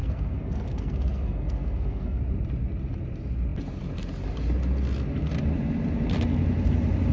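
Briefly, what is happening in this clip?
Farm tractor engine running steadily under load, driving a PTO water pump that is flooding a cranberry bog.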